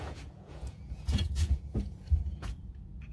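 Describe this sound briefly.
Small screwdriver turning the upper grip screw into an airsoft 1911 pistol's grip: a scatter of faint clicks and scrapes from the screw, driver and grip.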